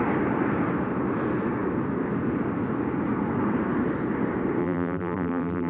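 Steady rushing wind noise on the microphone.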